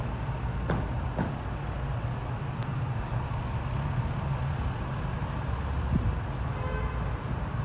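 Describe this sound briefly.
Street traffic, with a vehicle engine running as a steady low hum, and a few faint clicks.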